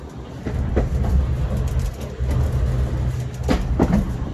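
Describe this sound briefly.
Park ride train running along its narrow track.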